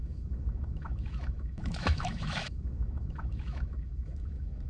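Steady low rumble of a small fishing boat at sea, with a few light ticks and a short splashing clatter about two seconds in as fish come off a multi-hook handline.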